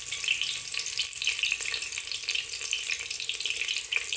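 Masala-stuffed eggplant frying in hot oil in a clay handi: a steady sizzle with scattered small crackles.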